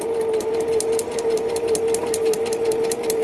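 Electric sewing machine running steadily at speed on a straight stitch: a steady motor whine with a rapid, even clicking of the needle mechanism.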